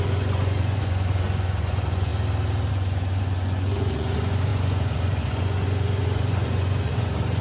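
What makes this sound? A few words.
skid steer engine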